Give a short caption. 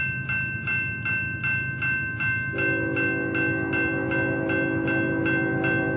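Grade-crossing warning bell ringing steadily, over a low rumble.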